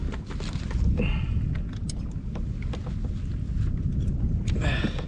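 Low steady rumble of wind on the microphone over open water, with scattered light clicks and taps of fishing gear being handled in a kayak.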